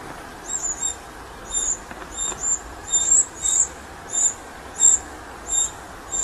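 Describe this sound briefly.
Wren nestlings begging in the nest.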